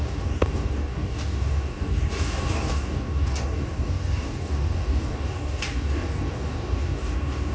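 Wood-fired maple sap evaporator (a 2x6 Smoky Lake Corsair) running at a full boil: a steady low rumble of the fire and boiling sap, with a few faint ticks.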